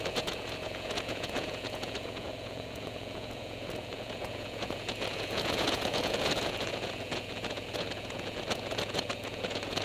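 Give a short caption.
Motorcycle engine running steadily while riding at road speed, with wind rushing over the microphone.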